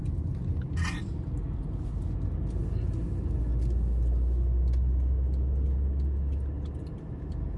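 Road noise heard from inside a car cruising on a motorway: a steady low rumble of tyres and engine, with a deeper drone that swells for a few seconds in the middle.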